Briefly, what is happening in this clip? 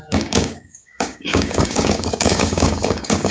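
Irregular clicks and knocks of a screwdriver and stiff wires being worked into the screw terminals of an electrical contactor.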